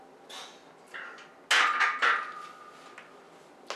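A loaded barbell is racked onto a steel power rack: a sharp metal clang about two seconds in, with ringing, and a second knock just after.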